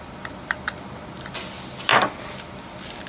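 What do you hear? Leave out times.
Small metal clicks, taps and handling noise as an Abu Garcia Ambassadeur 1500C baitcasting reel is taken apart and its handle-side plate is removed. Sharp clicks come at irregular intervals.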